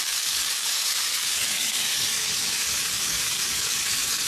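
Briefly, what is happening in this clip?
Chicken breasts frying in butter and olive oil in a skillet: a steady sizzle.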